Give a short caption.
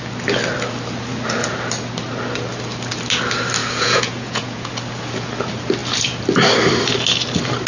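Cooked lobster shell being cracked and picked apart by hand.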